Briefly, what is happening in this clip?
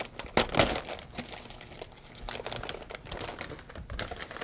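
Black plastic bag crinkling and rustling as it is unwrapped and pulled off a printer imaging (drum) unit. It comes as a run of irregular crackles with a few louder rustles.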